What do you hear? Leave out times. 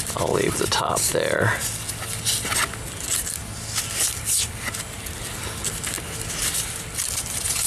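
Parafilm grafting tape being peeled from its paper backing and stretched around a graft.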